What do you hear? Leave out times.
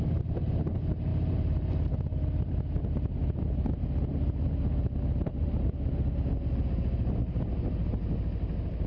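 Kawasaki Vulcan 1700 Voyager V-twin running steadily at cruising speed, heard from a camera mounted on the moving bike, mixed with a low rumble of wind and road noise. The engine note dips and rises slightly with the throttle.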